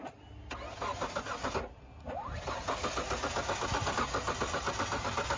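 Old Mitsubishi's engine, jump-started with its cylinders fouled by diesel: it cranks on the starter, pauses, then cranks again about two seconds in and catches, running with a fast, even beat.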